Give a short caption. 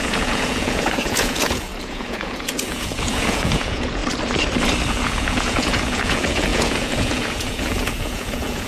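Mountain bike being ridden along a dirt trail: tyres rolling over dirt and rocks, with scattered rattles and knocks from the bike and wind noise on the microphone.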